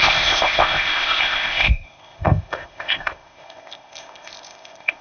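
Water at a rolling boil bubbling in a small pot, with scattered pops, as taro balls are tipped in from a spoon. It cuts off suddenly about one and a half seconds in, leaving only a few faint clicks.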